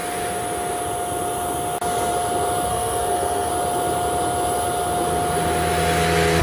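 TIG (GTAW) arc welding the first fill pass on carbon steel pipe: a steady hiss with a faint constant tone underneath. It breaks off for an instant about one and a half seconds in.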